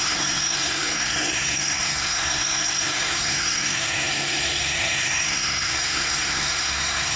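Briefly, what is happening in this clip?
Align T-Rex 500 electric RC helicopter hovering low: a steady high whine from its motor and gears over the rushing swish of the spinning rotor blades.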